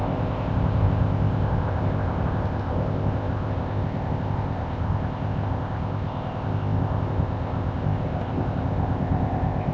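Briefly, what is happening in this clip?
Steady road traffic noise, a continuous low rumble with no distinct events.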